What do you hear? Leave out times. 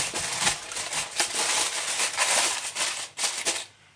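Cooked rice being stirred and turned in a steel pot.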